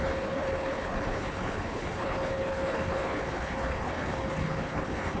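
Steady background noise with a faint, even hum running through it.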